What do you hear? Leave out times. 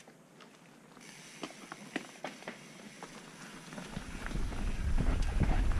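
Mountain bike rolling down a dirt trail: scattered clicks and rattles from the bike's drivetrain and freehub and the tyres over roots.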